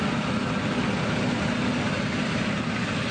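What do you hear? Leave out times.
Claas Jaguar 970 forage harvester with its MAN V8 engine running steadily under load while chopping maize with an Orbis 750 header, mixed with the tractor pulling the trailer alongside.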